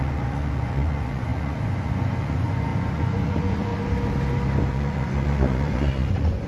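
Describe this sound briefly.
Small engine of a three-wheeled auto rickshaw running under way, heard from the passenger seat with road and wind noise; its pitch shifts a few times as it slows and picks up speed.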